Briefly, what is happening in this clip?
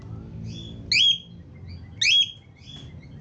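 Cockatiel chirping softly.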